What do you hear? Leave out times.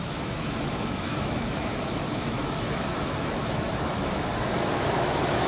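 Suspended monorail train approaching and pulling into the station: a steady rushing rumble that grows louder throughout, mixed with road traffic.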